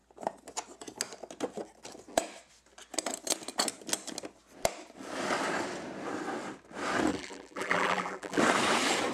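Plastic parts organizer being handled on a wooden bench: a run of small clicks and rattles with two sharper snaps, about two and four and a half seconds in, then longer rubbing and scraping sounds of plastic being slid and shifted.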